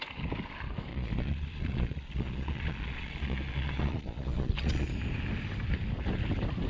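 Wind rushing over the microphone while a titanium hardtail mountain bike's tyres rumble down a gravel trail, with scattered small clicks and rattles from the bike.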